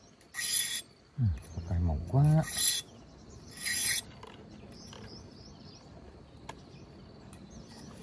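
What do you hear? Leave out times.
Machete blade scraping along bamboo.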